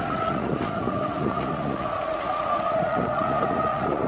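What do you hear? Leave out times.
Tyres squealing in a steady, sustained screech as a Dodge Challenger slides sideways.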